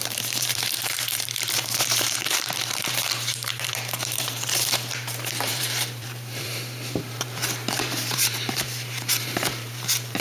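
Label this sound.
card pack wrapper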